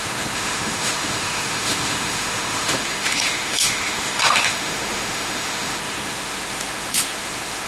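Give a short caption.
Machete blade striking and splitting bamboo.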